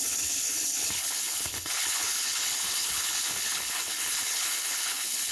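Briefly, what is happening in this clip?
Hynade PLC-50DP pilot-arc plasma cutter cutting 3/16-inch mild steel: a loud, steady hiss of air and arc from the torch.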